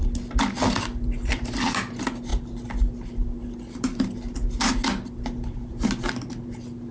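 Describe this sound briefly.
Irregular light plastic clicks and rattles from working the small hinged pod door on a Selah flavour-cartridge water bottle, which won't latch shut. A faint steady hum runs underneath.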